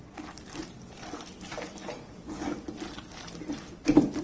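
Silicone spatula stirring chopped boiled cauliflower and white sauce in a stainless steel bowl: soft, irregular wet stirring strokes, with a louder stroke about four seconds in.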